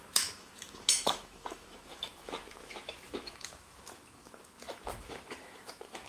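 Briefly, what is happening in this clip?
Close-up chewing and wet mouth sounds of people eating fufu and egusi soup by hand.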